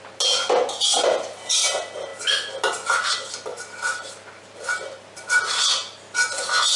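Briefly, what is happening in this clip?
A utensil scraping and clinking against a stainless steel mixing bowl as the last cookie dough is scraped out.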